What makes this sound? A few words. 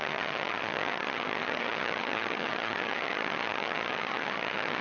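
rain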